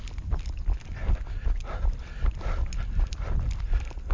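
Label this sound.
footsteps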